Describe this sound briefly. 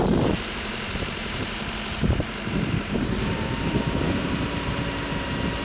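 Caterpillar 420E IT backhoe loader's diesel engine running steadily while the backhoe boom and bucket are worked.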